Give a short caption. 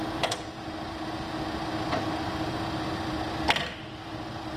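Warner & Swasey No. 3 ram-type turret lathe running with a steady hum while its turret handwheel is worked.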